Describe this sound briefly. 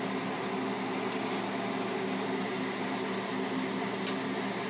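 A glassworking bench torch burning steadily with an even hiss, over a constant motor hum.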